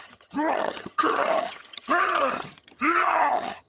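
A voice groaning with effort, four strained groans in a row, each rising and then falling in pitch.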